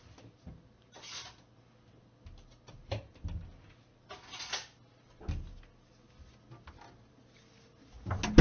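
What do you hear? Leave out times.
Scattered household handling noises while a pair of metal kitchen tongs is fetched: knocks and rustles of cupboards or drawers being opened and shut.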